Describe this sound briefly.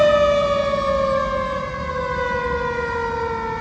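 Fire engine siren, its pitch slowly falling.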